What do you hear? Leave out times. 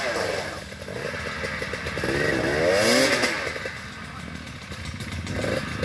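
Off-road dirt bike engines revving up and down again and again under load on a steep dirt climb, sometimes more than one at once.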